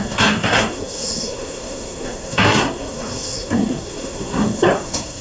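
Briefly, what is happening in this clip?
Metal slotted spoon knocking and scraping against a frying pan while fried dough fingers are scooped out of the oil.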